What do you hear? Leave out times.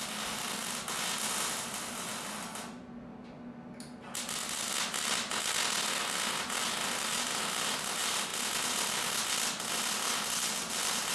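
Electric arc welding on steel angle iron: the arc crackles and hisses in two long runs.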